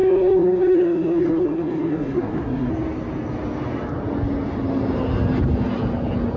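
Military jet fighter passing overhead, its jet engine noise steady with a pitch that slides slowly downward as it goes by.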